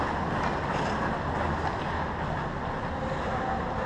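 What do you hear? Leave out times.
Ice hockey game on a rink: skates scraping on the ice.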